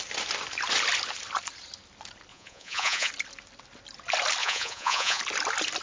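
Hands splashing and sloshing through a shallow muddy pool while groping for catfish, in several bursts with short quieter gaps between.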